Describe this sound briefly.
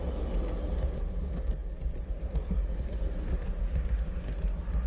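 G-scale model train running on its track, heard from a car of the train itself: a steady rolling rumble of the wheels on the rails, with frequent clicks.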